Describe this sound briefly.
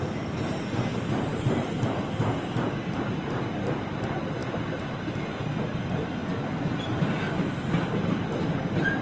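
Class 66 diesel freight locomotive passing.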